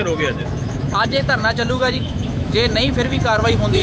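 A man speaking in the street over a steady low rumble of traffic.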